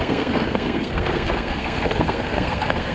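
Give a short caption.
Mountain bike descending a steep, loose, rocky trail: tyres rolling over dirt and rock with frequent knocks and rattles from the bike, and wind on the microphone throughout.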